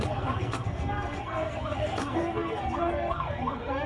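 An emergency-vehicle siren yelping in fast rising-and-falling sweeps, about three a second. A few sharp knocks of a wooden stick striking a knife blade chopping through fish cut through it.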